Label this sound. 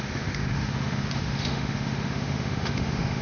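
motor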